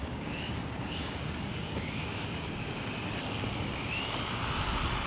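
Mini RC truck with a Hobbywing 2435 4500 KV brushless motor on a 2S battery driving on asphalt: a steady hiss of tyres and drivetrain, with several short rising whines as the motor is throttled up. It runs smoothly.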